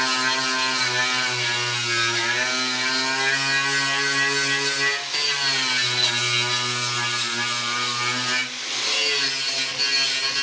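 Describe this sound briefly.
Angle grinder with a stringer bead (knotted) wire wheel running continuously, scouring heavy rubberized undercoating off car underbody sheet metal down to bare steel. A steady motor whine sits over a harsh hiss of wire on metal, and the pitch sags and recovers several times as the wheel is pressed into the work.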